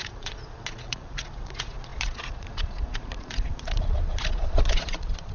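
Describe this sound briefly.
Common starling pecking at mealworms and seed in a plastic feeder tray close to the microphone.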